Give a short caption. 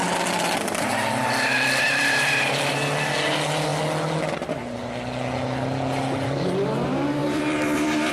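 Drag-race car engine revving up, running steady.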